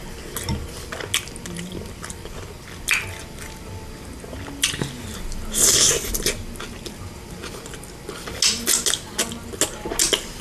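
Close-miked chewing of food, with scattered wet mouth clicks, a brief breathy rush about halfway through, and a quick run of clicks near the end.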